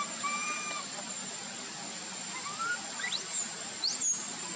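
Forest sounds: two short, flat whistles in the first second, then rising whistled calls about three and four seconds in, the last one loudest, over a steady high-pitched insect hum.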